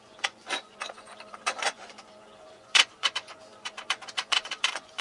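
Irregular metallic clinks and knocks of a black iron pipe burner assembly being handled against a steel table, the loudest about one and a half and two and a half seconds in, over a faint steady hum.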